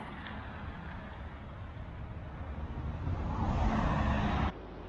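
Road traffic on the highway bridge overhead: a vehicle passing, growing louder over a couple of seconds and then cutting off suddenly near the end.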